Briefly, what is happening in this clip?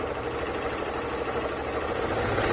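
Janome MC9400 sewing machine with a walking foot stitching through thick layers of flannel, cotton and cuddle fabric.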